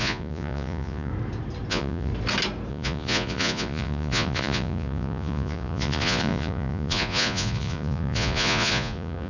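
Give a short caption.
Steel tie wire being twisted around rebar joints with a hand tying hook. It comes as quick runs of sharp metallic clicks and scrapes as the hook spins and knocks against the bars, over a steady low hum.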